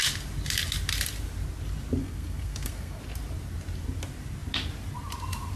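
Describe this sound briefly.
Diamond painting work with a drill pen and resin drills.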